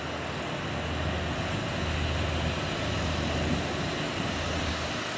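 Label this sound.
train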